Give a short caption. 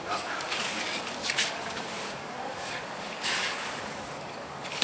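Aerosol spray-paint can spraying onto a wall in several short hissing bursts.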